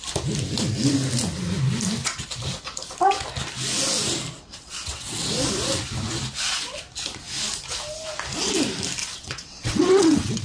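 Paper rustling and rubbing as the protective sheet over a diamond-painting canvas is pressed and smoothed flat with a small plastic tool. Several short rising-and-falling whining calls sound in the background throughout.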